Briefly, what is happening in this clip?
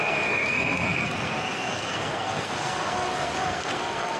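Ice hockey arena sound: crowd noise and shouting voices in the stands.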